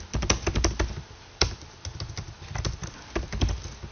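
Typing on a computer keyboard: irregular key clicks, with one louder stroke about one and a half seconds in.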